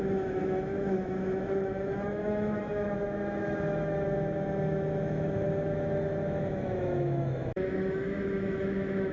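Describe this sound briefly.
Claas Jaguar 880 self-propelled forage harvester running at working revs while chopping grass, a steady engine drone with a humming whine from the chopper, mixed with the tractor running alongside.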